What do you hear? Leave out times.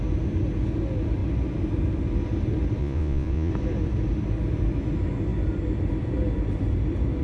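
Steady cabin drone inside an airliner on its approach to landing: engine and airflow noise carried through the fuselage, a low, even rumble with a faint steady hum.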